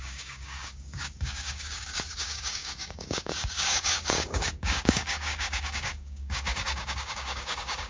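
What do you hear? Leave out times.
A brush scrubbing foamy leather cleaner into a car's leather seat: quick back-and-forth rubbing strokes, with a few brief pauses.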